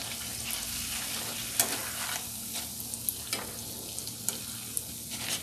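Hot oil sizzling in a kadhai as deep-fried batata vadas are lifted out with a wire-mesh skimmer, with scattered sharp crackles and pops. The sizzle thins out from about two seconds in as the vadas leave the oil.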